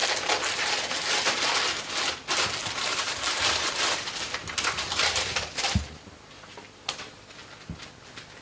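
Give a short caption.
Thin plastic crinkling and rustling, full of small clicks, as a non-rebreather oxygen mask and its plastic packaging are handled.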